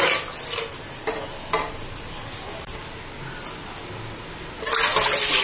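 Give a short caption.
Water poured from a steel tumbler into a large metal pot, splashing on the pot's bottom.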